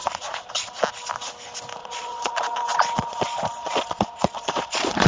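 Snow crunching and scraping in short, scattered crunches as the snow at a shelter entrance is dug out and tramped down, growing denser and louder near the end.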